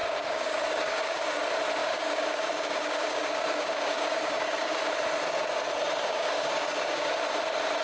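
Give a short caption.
Radial drill press running at 1425 RPM, a number 25 drill bit boring a deep tap-drill hole into a cast iron casting: a steady hum with a rasping cutting noise.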